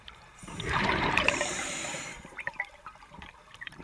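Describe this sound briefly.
A scuba diver breathing through a regulator underwater.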